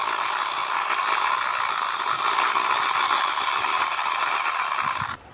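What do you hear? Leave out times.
Loud, steady, high-pitched squealing whine like machine noise.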